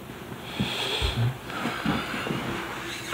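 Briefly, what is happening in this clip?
A man's breathing close to the phone microphone during a pause in his talk.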